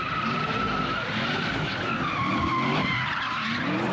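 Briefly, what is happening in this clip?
Cars spinning donuts, tyres squealing continuously in a wavering, rising-and-falling pitch over revving engines.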